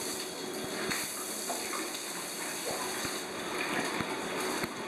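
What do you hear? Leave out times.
Running water splashing steadily.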